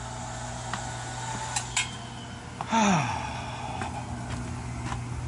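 Oil-fired hot air furnace running: its burner and blower give a steady low hum. Two light clicks come about one and a half seconds in, and a short sigh-like voice falls in pitch about two and a half seconds in.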